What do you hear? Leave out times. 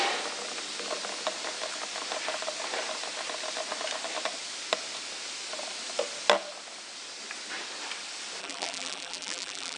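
A few sharp knocks and clicks of an empty plastic water bottle being stood back up on a wooden table and a Nerf blaster being handled, over a steady hiss.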